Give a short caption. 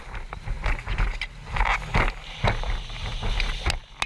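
Small boat's outboard motor running at speed, a steady low rumble muffled by a waterproof camera housing, with the hull banging irregularly over wind chop.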